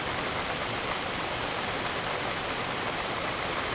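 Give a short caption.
Added recording of steady rain falling, a continuous even patter.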